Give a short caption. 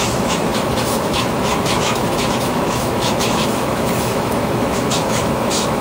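Pen writing on paper.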